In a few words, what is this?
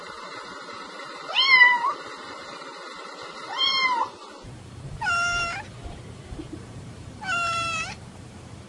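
cat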